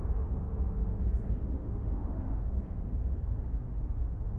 Berlin Bürknerstr., backyard window - Mayday sounds in the yard
sounds of mayday 2015 heard in my backyard
(Sony PCM D50, Primo EM172)